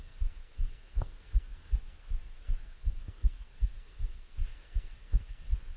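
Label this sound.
camera handling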